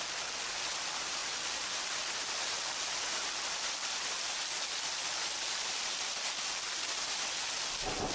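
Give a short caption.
Steady rain hiss that fades in.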